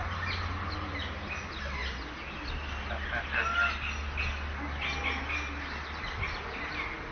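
Small birds chirping in many quick short calls, with a low call repeated roughly once a second, over a steady low rumble.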